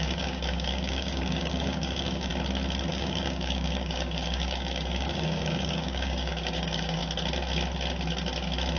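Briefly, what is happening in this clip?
Ford F100 pickup's engine idling through a freshly built dual exhaust with Black Widow Widow Maker 10 mufflers and a stainless X-pipe, just after starting. The idle holds steady.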